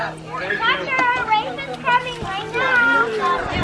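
Children playing and calling out, several high voices overlapping, over a steady low hum that stops shortly before the end.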